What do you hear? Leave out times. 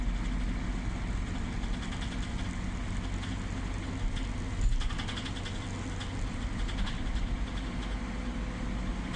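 Solaris Urbino 12 city bus heard from inside the passenger cabin: its engine running with a steady low rumble and a faint whine.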